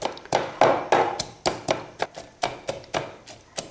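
A metal pestle pounding peanuts, chillies and garlic in a tall wooden mortar, with dull knocks at about four a second.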